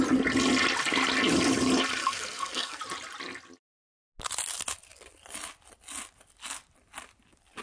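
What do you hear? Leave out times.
Toilet flushing.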